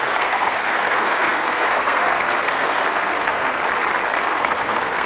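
Tennis crowd in the stands applauding, a steady, dense clapping.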